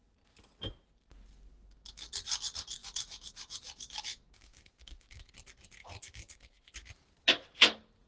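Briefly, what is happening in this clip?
Hand restoration work on a small rusted pocket knife: a run of about ten quick rubbing strokes.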